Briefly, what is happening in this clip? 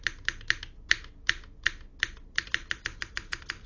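Typing on a Qneko 60% custom mechanical keyboard with lubed, broken-in Cherry MX Red linear switches, an aluminium plate, an o-ring gasket mount and GMK Hammerhead Dark keycaps.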